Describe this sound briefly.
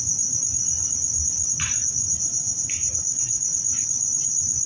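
Chickens clucking softly in short, scattered calls over the steady high trill of crickets, with a few brief rustles.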